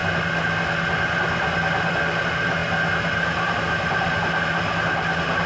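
Vertical milling machine running, its spindle drilling into a steel bar with a twist drill: a steady machine hum with a high steady whine over it.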